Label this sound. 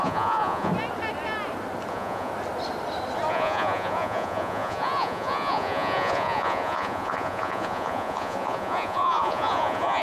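voices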